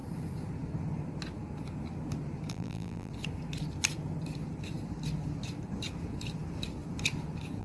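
A small metal tool clicking and scraping against the plastic housing and contact parts of a magnetic contactor being repaired: a series of light, sharp clicks, the sharpest about three and a half seconds in and another near the end, over a steady low hum.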